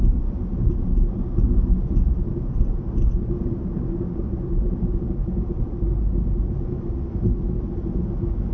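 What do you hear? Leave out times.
Steady low rumble of a car driving at highway speed, heard from inside the cabin: tyre and engine noise with a steady hum.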